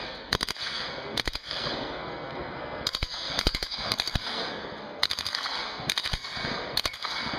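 Closed-bolt submachine gun firing on full auto in short, controlled bursts of two to four shots, eight bursts in all, roughly a second apart.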